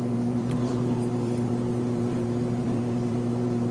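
Steady low hum with a couple of higher overtones, unchanging throughout, with a faint click about three-quarters of a second in.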